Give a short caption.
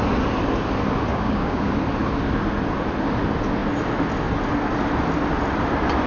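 Road traffic heard from a bicycle.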